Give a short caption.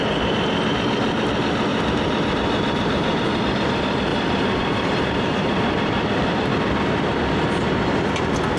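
Steady mechanical rumble with a faint whine from RC construction models at work, including a scale wheel loader climbing a ramp with a loaded bucket; it runs evenly without a break.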